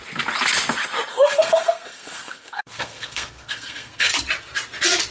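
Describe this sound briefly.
A corgi panting and shifting about.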